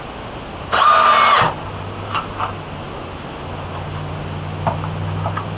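Power drill driving a sheetrock screw into a wooden board: one short burst of the motor, under a second long, about half a second in, with a few light handling clicks around it.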